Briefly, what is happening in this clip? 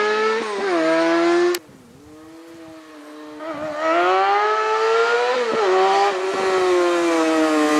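Suzuki sport motorcycle racing at high revs, its engine note climbing in pitch and dropping back several times as it accelerates and slows for the bends.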